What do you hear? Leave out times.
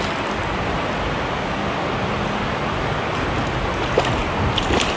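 Steady rush of shallow stream water flowing over rocks.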